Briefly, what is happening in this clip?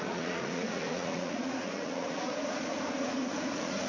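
A pack of USAC midget race cars running at racing speed, several engines sounding at once, loud and unbroken, their pitch rising and falling as the cars accelerate and back off around the oval.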